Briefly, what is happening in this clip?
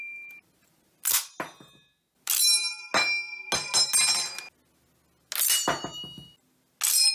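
Rifle bolts and actions worked by hand, giving a run of sharp metal clicks and clacks as empty en-bloc clips drop or spring out of the magazines.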